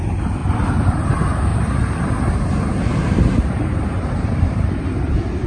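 Wind buffeting the microphone, an uneven low rumble over a steady rushing noise.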